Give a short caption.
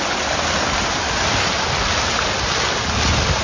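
Fountain water pouring and splashing into its stone basin, a steady rushing hiss, with wind buffeting the microphone.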